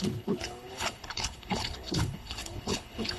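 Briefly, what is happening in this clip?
Hands kneading soft flour halva dough in an enamel bowl.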